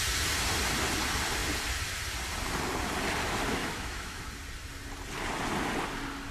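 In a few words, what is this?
water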